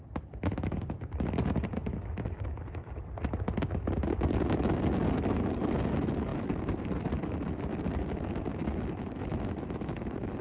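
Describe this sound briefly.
Fireworks display of aerial shells: a few separate bangs.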